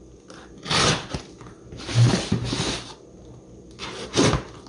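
Pocket knife slitting the packing tape along a cardboard box's seam: three short scraping, tearing strokes, about a second in, around two to three seconds in, and near the end.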